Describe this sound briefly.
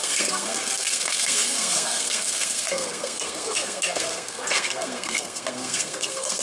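Food frying and sizzling on a hot griddle, with many short clicks and scrapes of metal utensils working it.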